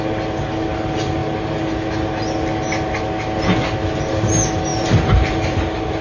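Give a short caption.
Puppies playing.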